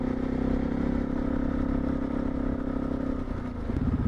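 Dual-sport motorcycle engine running at a steady pitch while riding. About three and a half seconds in, the note drops a little and turns into a lower, pulsing beat.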